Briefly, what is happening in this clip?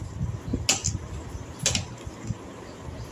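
Plastic speed cubes being turned quickly by hand: a run of irregular clicks from the layers twisting, with a few sharper clacks.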